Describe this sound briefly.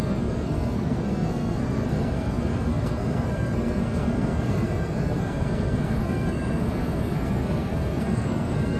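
Steady airliner cabin noise during the descent to land: a low, even rumble of engines and rushing air.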